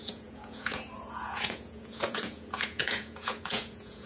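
Cards being dealt one after another onto a wooden lap desk: a scattered series of light clicks and taps as each card is slid off the deck and set down.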